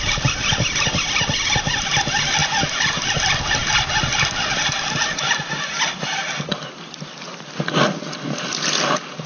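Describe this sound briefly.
Spinning reel being cranked.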